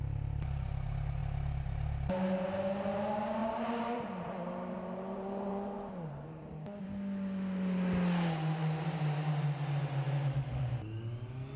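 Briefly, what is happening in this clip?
Kawasaki Z1000SX inline-four through a Toce three-port exhaust.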